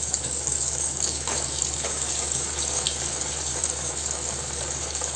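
Breadcrumb-coated cheese kebabs deep-frying in hot oil, the oil sizzling and bubbling steadily.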